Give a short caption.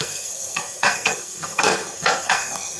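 Metal clinks and knocks of a pressure cooker's lid being seated and its handles pressed together and locked.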